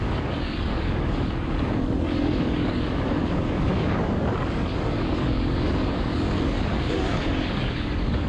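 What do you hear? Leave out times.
Single-cylinder four-stroke engine of a KTM EXC 250 F enduro motorcycle running under load, its note rising and falling continuously as the throttle is worked through the ride, with occasional knocks.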